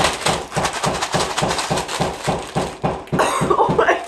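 Plastic snack bag of crushed dry ramen and seasoning shaken hard, about five shakes a second, the noodle pieces rattling inside. The shaking stops about three seconds in and gives way to coughing from breathing in the spice powder, with laughter.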